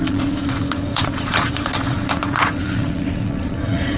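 Crinkling and small sharp clicks of a plastic-backed sheet of glittery stickers being handled as a sticker is peeled off, with a low steady hum underneath.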